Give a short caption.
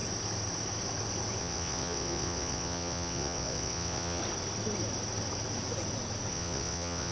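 Steady, high-pitched insect chorus, a continuous shrill trill that keeps on without a break, over a low steady hum.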